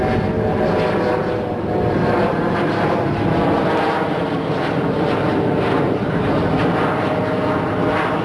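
A loud, steady engine drone mixed with a rushing noise that swells and fades every second or so.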